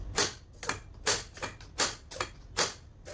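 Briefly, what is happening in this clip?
24-volt truck starter motor being bench-tested with a jumper lead.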